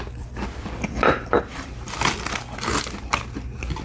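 Plastic cracker sleeve crinkling as it is handled, in irregular crackles, with one sharp crackle about a second in.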